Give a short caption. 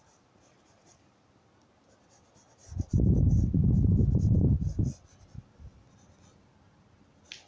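Graphite pencil drawing and shading on spiral notebook paper.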